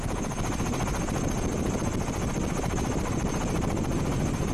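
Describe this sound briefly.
Steady, unbroken whirring of a rotor aircraft carrying the camera, heard from on board, with a thin high whine held throughout.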